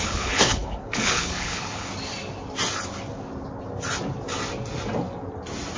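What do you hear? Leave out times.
Cheap low-pressure hose-end spray nozzle jetting water into a truck's engine bay in about six hissing bursts, each starting and stopping sharply, to wash down the degreased engine.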